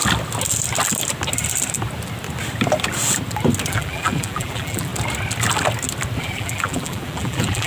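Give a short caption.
Sea water lapping and splashing irregularly against the hull and bamboo outriggers of a small outrigger boat.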